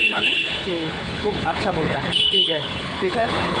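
A man talking over street traffic, with two short vehicle horn toots: one at the very start and one about two and a half seconds in.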